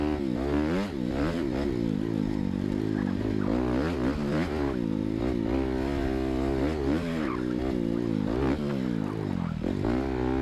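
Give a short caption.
Dirt bike engine being ridden off-road, the revs rising and falling again and again as the throttle is worked, with occasional clattering knocks.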